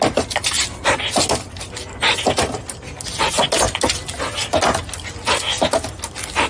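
A large dog leaping and scrambling about on a wooden deck: irregular knocks and clatters, two or three a second, from its paws landing on the boards, with some metallic jangling.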